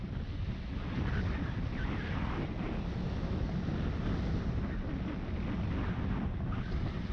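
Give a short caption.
Loud, steady rush of wind over the microphone of a camera mounted on a hang glider's wing in flight, swelling and easing a little as the airflow shifts.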